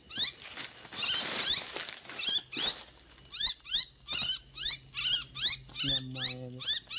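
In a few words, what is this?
bird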